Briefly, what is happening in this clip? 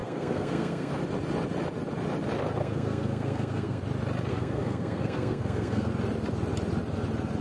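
Small automatic motor scooter's engine running steadily while riding along a road, with wind and road noise.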